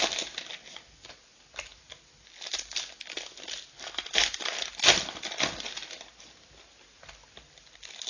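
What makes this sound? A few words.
card pack wrapper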